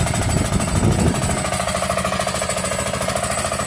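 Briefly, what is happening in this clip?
Walk-behind hand tractor's engine running steadily under load as it drags a plow through heavy soil.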